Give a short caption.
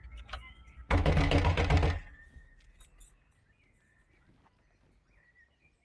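A hand banging on a wooden front door.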